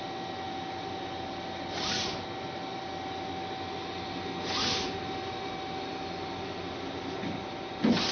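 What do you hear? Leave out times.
Mimaki 3042 HG UV-LED flatbed printer running a print job.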